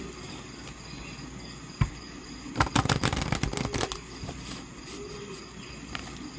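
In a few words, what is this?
clicking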